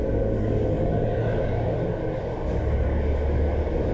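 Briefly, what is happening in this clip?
Steady road noise of a car being driven: tyre and engine noise with a low rumble that swells at times.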